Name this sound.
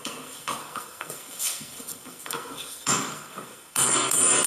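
hammer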